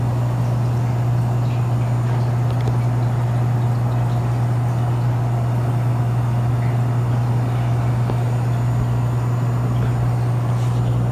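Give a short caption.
Aquarium filter running: a steady low hum with faint water noise.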